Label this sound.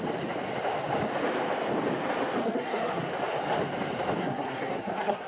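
train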